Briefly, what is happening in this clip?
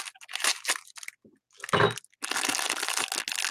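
Foil wrapper of a blind-box mystery mini toy being torn open and crinkled by hand, in short crackles.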